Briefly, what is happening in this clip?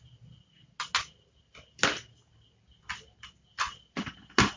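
Plastic speedometer cluster housing being handled and set down on a cutting mat: a scattered series of clicks and knocks.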